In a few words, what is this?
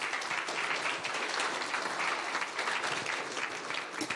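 applause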